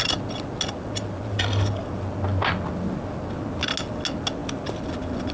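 Scattered light clicks and metallic clinks of small tools and hardware being handled, with one sharper clink about two and a half seconds in.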